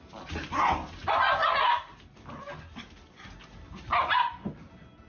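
A Siberian husky and a Shiba Inu play-fighting, with loud barks: a short one about a second in, a longer run just after, and another about four seconds in.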